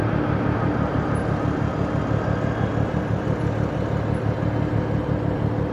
Antwerpen, België - port of antwerp
soundscape made with sounds of the port of antwerp
could be used to relax while listening
recordings where made between 1980 & 2015